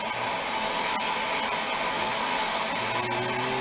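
Handheld gas torch burning with a steady hiss while its flame heats a copper fitting to sweat a soldered joint. A low steady hum joins the hiss about three seconds in.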